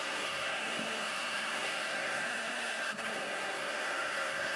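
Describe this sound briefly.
Spec Racer Ford's four-cylinder engine heard from the cockpit, working hard through a lap.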